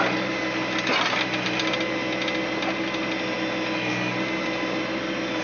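John Deere 1025R compact tractor's three-cylinder diesel running at working speed with a steady hydraulic whine as its 260B backhoe digs in hard, dry soil. A brief scrape of the bucket through soil and stones comes about a second in.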